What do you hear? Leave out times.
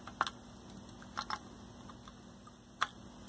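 Flush cutters snipping off the excess component leads on the solder side of a freshly soldered circuit board: about five sharp clicks at irregular spacing.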